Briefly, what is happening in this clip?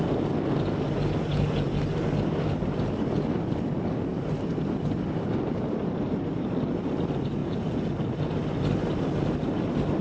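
Boat engine running steadily under way, with wind and water noise.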